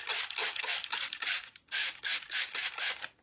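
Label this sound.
mirror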